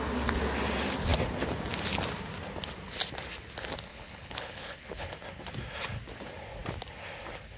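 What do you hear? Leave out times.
Footsteps of a person walking on concrete sidewalk and driveway, an irregular run of light steps.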